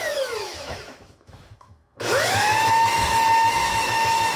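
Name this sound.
belt sander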